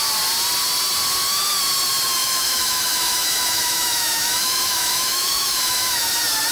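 FPV racing quadcopter's brushless motors and propellers whining steadily, heard from on board the drone. The pitch wavers up and down as the throttle changes, with a small dip near the end.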